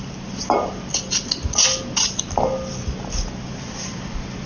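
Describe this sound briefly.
Kitchen knife slicing raw potato held in the hand into thin sticks.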